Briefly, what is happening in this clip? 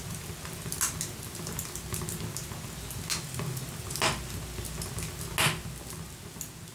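Wood fire crackling: a low steady rumble of flames with scattered sharp pops from the burning wood.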